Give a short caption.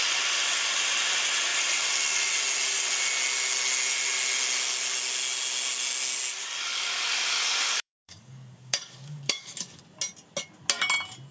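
Angle grinder with a thin cut-off disc cutting through a steel chainsaw bar, a steady high hiss.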